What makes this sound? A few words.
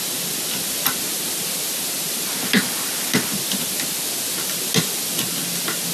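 lock pick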